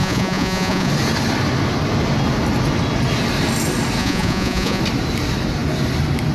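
Steady car engine and tyre road noise heard from inside the cabin while driving along a street. It cuts off abruptly to something much quieter near the end.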